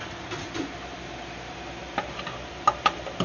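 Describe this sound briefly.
A metal spoon clinking and scraping against a cooking pot in scattered groups of strokes, as when stirring, over a steady background hum.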